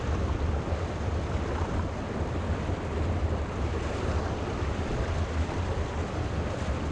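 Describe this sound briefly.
Stream water pouring over a low concrete weir and churning below it in a steady, full rush.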